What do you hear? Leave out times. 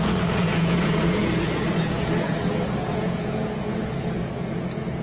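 Road traffic: a steady engine hum.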